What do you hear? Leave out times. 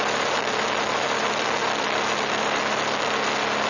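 Motorcycle cruising at a steady speed: loud, steady wind rush over the bike-mounted microphone, with the engine's even hum underneath and no change in revs.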